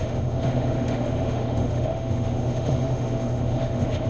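1980 Powermatic Model 95 scroll saw running steadily, its blade cutting curves in a thin piece of wood.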